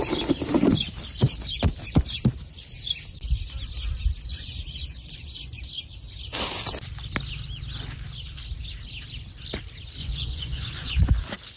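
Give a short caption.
Gloved hands kneading and patting a ball of yeast dough in a plastic bowl, with soft knocks and plastic-glove rustles.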